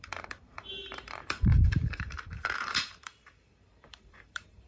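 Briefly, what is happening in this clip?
A glass candle jar set down on a hard tabletop.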